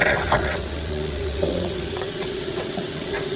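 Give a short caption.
Pneumatic drill running with a steady hiss of exhaust air and a held whine, drilling through aluminium aircraft skin, with a few short metallic clicks.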